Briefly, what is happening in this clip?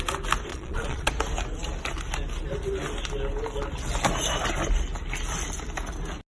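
Raccoon tearing and pawing at a plastic snack packet, with a run of crinkles and clicks.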